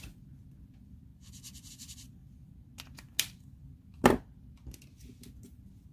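Plastic alcohol ink markers clicking and knocking against each other and on the desk mat as they are handled and set down. There are a few sharp clicks, a short rapid rattle about one and a half seconds in, and the loudest knock about two-thirds of the way through.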